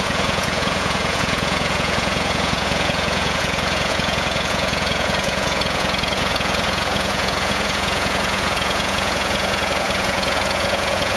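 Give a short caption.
Freshly restored Hart-Parr 28-50 tractor engine running steadily at idle.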